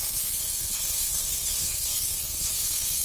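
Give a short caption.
Aerosol spray can hissing in long bursts.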